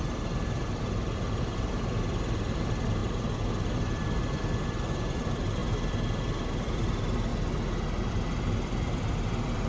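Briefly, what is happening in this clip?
Helicopter cabin noise in flight.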